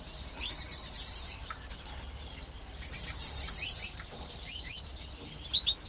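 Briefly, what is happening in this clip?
Canaries chirping.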